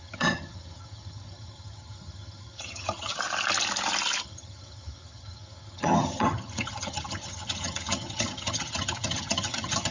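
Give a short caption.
Wire whisk beating a liquid mixture in a glass bowl: rapid clicking of the wires against the glass with sloshing, in several spells with short pauses between them.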